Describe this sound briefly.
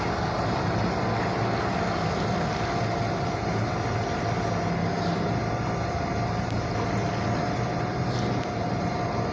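A narrowboat's engine running steadily while under way, with a steady high whine above the engine sound and water noise.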